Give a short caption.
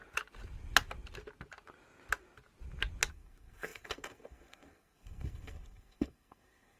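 Irregular sharp plastic clicks and knocks from handling the main body of a Dyson V10 Animal cordless vacuum, with a few short, dull low thumps in between.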